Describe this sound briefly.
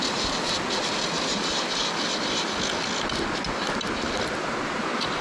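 Steady rush of stream water flowing over stones.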